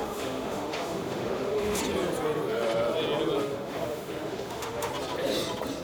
Quartier du Biéreau, Ottignies-Louvain-la-Neuve, Belgique - Pause between two courses
A pause between two courses in the big auditoire called Croix du Sud.
11 March 2016, 14:55